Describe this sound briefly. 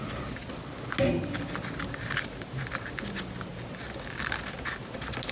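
Small clicks, taps and handling noises of plastic clamp clips being moved and set on a glued paper-and-cardboard craft piece.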